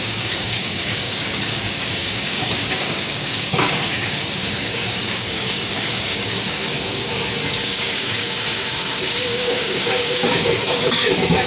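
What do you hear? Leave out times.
Food frying in a pan on an electric coil burner, with a steady sizzle.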